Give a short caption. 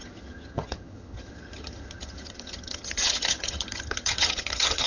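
Foil trading-card pack wrappers being torn open and crinkled, with scattered light clicks of cards being handled.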